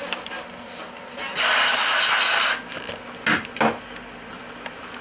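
One burst of aerosol cleaner sprayed from a can onto fishing reel parts, a steady hiss about a second long, to wash the salt off. Two sharp knocks follow shortly after.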